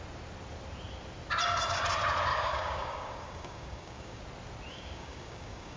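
A wild turkey gobbler gobbling once, about one and a half seconds in, lasting about a second and a half.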